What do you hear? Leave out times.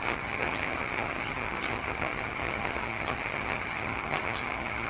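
Steady rain falling, with many small, sharp ticks of drops landing.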